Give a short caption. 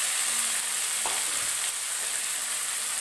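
Onions and freshly added chopped tomatoes sizzling in hot oil in a steel kadhai, stirred with a steel spatula.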